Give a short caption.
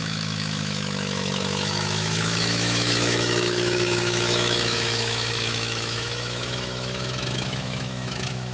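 Mahindra 575 tractor diesel engines running hard under load.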